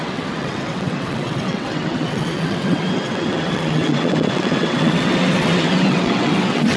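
Hong Kong double-decker tram running along its street track: a steady rumble of wheels on rail, growing louder, with a faint whine that rises in pitch and drops away about five and a half seconds in, and a few knocks from the wheels over the track.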